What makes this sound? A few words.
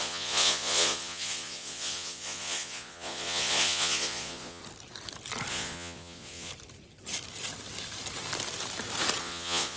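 plastic bag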